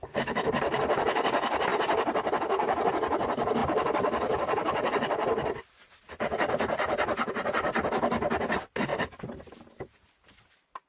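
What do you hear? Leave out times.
Hand file rasping over an oak handle blank, shaping the wood in long runs of quick back-and-forth strokes.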